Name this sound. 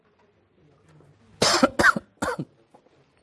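cough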